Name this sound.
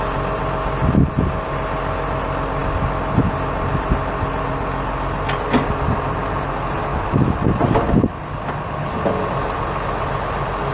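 excavator engine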